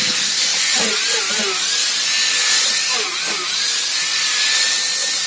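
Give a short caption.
Electric angle grinder with a sanding disc sanding the edge of a wooden tabletop: a high motor whine that repeatedly sags in pitch and recovers as the disc is pressed into the wood, over a hiss of abrasion.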